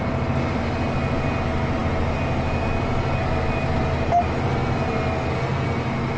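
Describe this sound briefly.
John Deere tractor's diesel engine running steadily at road speed, heard from inside the cab. A few short, faint beeps sound now and then over the drone.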